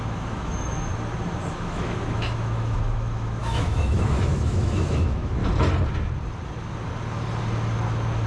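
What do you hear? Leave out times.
Enshu Railway 2000-series electric train (set 2004F) heard from inside the car while running along the line: a steady low motor and running hum.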